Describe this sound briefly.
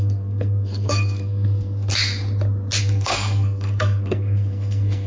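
Sharp clicks of a beer can's ring-pull tab being pried at.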